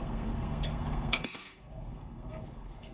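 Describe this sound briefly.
Steel spanner clicking and clinking on a nut on a cast-iron sewing machine treadle as the nut is loosened in short turns.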